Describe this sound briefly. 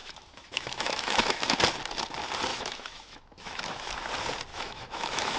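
Brown kraft packing paper being pulled out of a cardboard bike box and crumpled, crinkling and rustling in uneven bursts.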